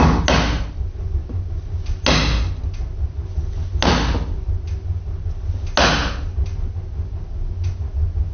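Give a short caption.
A wood chisel struck with a small metal-headed hammer, chopping into an oak board: sharp blows at irregular intervals, some single and some in quick runs of two or three, with fainter taps between.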